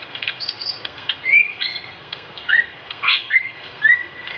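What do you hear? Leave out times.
Male green leafbird (cucak ijo) calling excitedly: sharp chirps, whistled upward and downward slurs and squawky notes.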